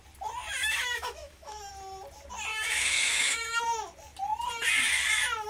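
A baby crying in repeated wailing bouts, each about a second long, with the pitch bending up and down.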